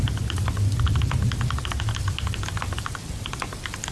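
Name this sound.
keyboard typing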